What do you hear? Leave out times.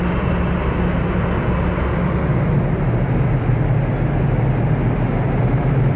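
Steady low hum and rushing noise of a large ferry's machinery and ventilation, heard from the open deck.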